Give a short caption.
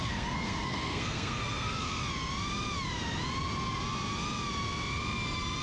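FPV quadcopter's brushless motors and propellers whining, heard from the onboard camera.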